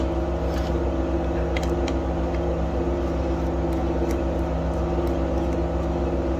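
A steady mechanical hum, with a few faint metallic clicks as a screwdriver backs out the cover screws of a Tillotson chainsaw carburetor.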